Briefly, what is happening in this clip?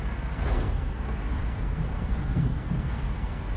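Steady low engine rumble, with a few sharp metallic clanks as scrap is pulled out of a pickup bed and dropped.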